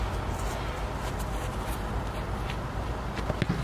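A single sharp thud near the end as a boot kicks an Australian rules football, over a steady low rumble.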